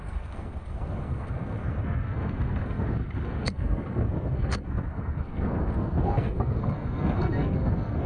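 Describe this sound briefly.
Wind buffeting the microphone over a steady low rumble during a mountain-bike ride, with faint voices in the mix.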